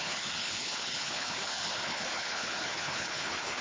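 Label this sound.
jet engine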